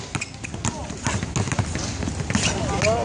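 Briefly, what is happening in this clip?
A basketball being dribbled hard and fast on an outdoor court.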